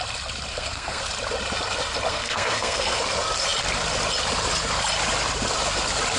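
Muddy water sloshing and splashing as a pair of bullocks drag a wooden leveling board through a flooded paddy field, their legs churning the mud. The sloshing grows louder about two and a half seconds in, with a few sharper splashes.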